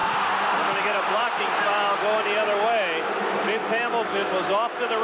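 Basketball arena crowd noise, a dense din of many voices with shouts rising out of it, heard through a television broadcast.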